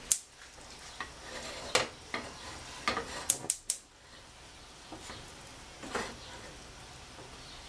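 Butter sizzling in a stainless steel skillet as flour goes in to start a roux, with a few sharp knocks against the pan, three of them in quick succession about three and a half seconds in.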